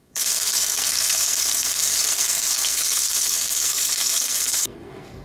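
Kimchi pancakes sizzling as they fry in oil: a steady hiss that cuts in abruptly about half a second in and cuts off abruptly some four seconds later.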